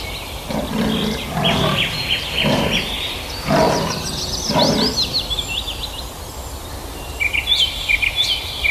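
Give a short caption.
Wildlife ambience: birds chirping and singing throughout, with a few short, lower animal calls.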